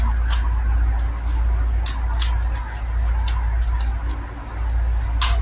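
Ju Xing keychain-sized plastic 3x3 cube turned by hand during a solve: irregular sharp clicks of its layers snapping round, about eight, the loudest near the end.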